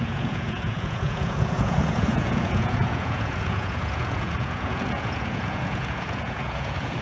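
HO-scale model train running on the layout: a steady rumble and whir of the motor and of the wheels rolling on the rails, a little louder for a moment as the passenger cars pass close by.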